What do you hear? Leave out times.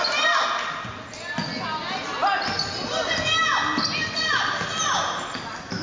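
Basketball game sounds in an echoing school gym: the ball bouncing on the hardwood court and voices shouting and calling out throughout.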